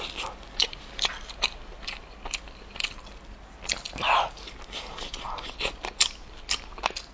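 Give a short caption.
Close-miked eating of crab: biting and chewing crab body meat and roe, with many sharp clicks and crunches.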